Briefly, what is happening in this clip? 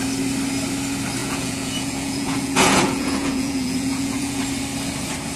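A 220-class hydraulic excavator's diesel engine running at a steady pitch, with sharp knocks and clanks from time to time as it works large stones.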